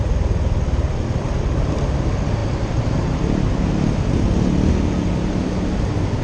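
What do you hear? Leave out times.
Motorcycle engine running at a slow riding pace, heard from the rider's own bike, with city traffic around it.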